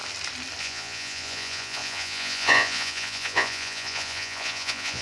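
Onions, green chillies and tomatoes frying in hot oil in a non-stick karahi with a steady sizzle. There are a few short knocks as a silicone spatula stirs against the pan, the loudest about two and a half seconds in.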